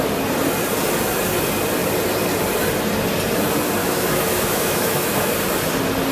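3.2 m wide-format UV roll printer running: a steady mechanical whir of its fans and the print carriage traveling back and forth over the roll.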